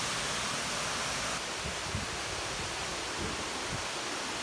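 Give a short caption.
Water pouring over the Nagashino weir's dam face: a steady, dense rush of falling water.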